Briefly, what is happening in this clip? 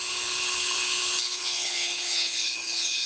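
Dremel rotary tool running at high speed, its cutting wheel grinding in bursts against the steel outer race of a crankshaft bearing.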